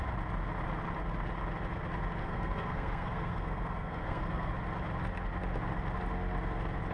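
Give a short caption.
Light aircraft's piston engine being started: after a few clicks and knocks, it coughs and fires in uneven fits.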